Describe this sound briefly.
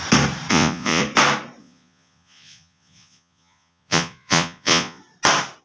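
Hammer driving small nails through a wooden molding border into a bed panel.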